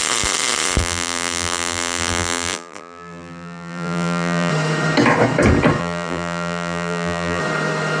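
Miller 211 MIG welder arc running on thin auto body sheet metal, a steady hiss with many sharp clicks, cutting off abruptly about two and a half seconds in. The voltage is set to 6, above the recommended setting for this sheet: the weld pool gets away quickly and burns through. A quieter low steady hum follows.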